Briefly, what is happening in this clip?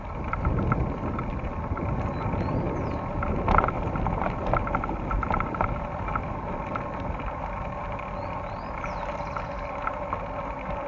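Rumble and rattle of a mountain bike riding over grass and a dirt trail, picked up by a camera mounted on the moving rider, with wind buffeting the microphone and frequent small knocks from bumps in the ground.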